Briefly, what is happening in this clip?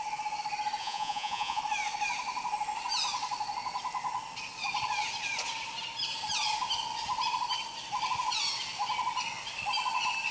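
Birds calling outdoors.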